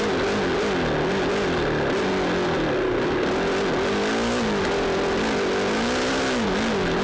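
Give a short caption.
Dirt bike engine heard from on board while riding a trail.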